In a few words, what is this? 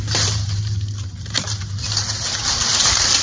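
pruning shears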